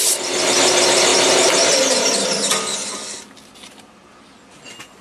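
Metal tube spinning in a lathe with an abrasive pad pressed by hand against its inside edge, a loud scraping squeal. The noise fades and drops away about three and a half seconds in as the lathe stops, leaving a few faint clicks.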